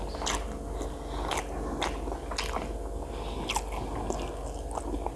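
A person chewing a mouthful of rice and chicken close to a clip-on microphone: faint, irregular soft mouth clicks, about one or two a second.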